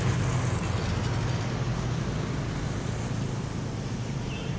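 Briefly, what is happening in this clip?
Steady rush of wind on a bicycle-mounted action camera's microphone while riding, mixed with road traffic noise.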